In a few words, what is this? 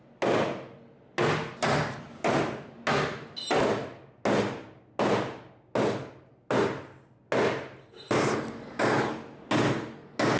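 hammer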